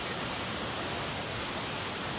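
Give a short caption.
Waterfall: white water cascading over boulders, a steady, even rush with no change in level.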